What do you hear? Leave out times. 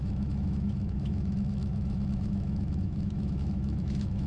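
Twin-turbo 427 cubic inch Dart LS V8 idling steadily, heard from inside the car's stripped, roll-caged cabin.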